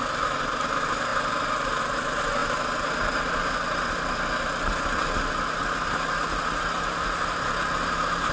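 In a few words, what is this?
go-kart engine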